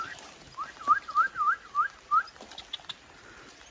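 Someone whistling: one rising note, then five short up-sweeping notes in quick succession.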